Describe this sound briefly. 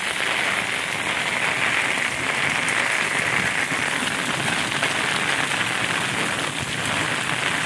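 Heavy rain falling steadily on a flooded street, a continuous hiss of rain on water and wet ground.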